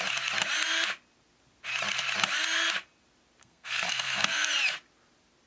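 Olympus Infinity Twin 35mm compact camera firing three times in a row, each shutter release followed by about a second of its built-in motor whirring to advance the film one frame.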